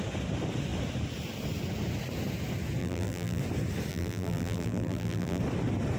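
Steady wind buffeting the microphone over the wash of sea waves against the rocks.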